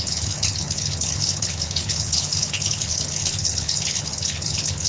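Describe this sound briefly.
Mustard seeds and urad dal sizzling in hot oil in a steel kadai, with many small crackles and pops as the seeds splutter: the tempering stage. A low steady hum runs underneath.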